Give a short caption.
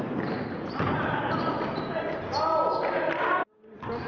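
Live sound from an indoor basketball game: a basketball bouncing on a hardwood court and players' voices calling out, echoing in the gym. The sound cuts off abruptly several times where the clips change.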